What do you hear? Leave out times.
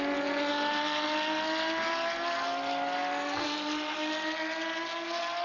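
Ferrari FXX K Evo track cars' V12 engines at high revs as they pass.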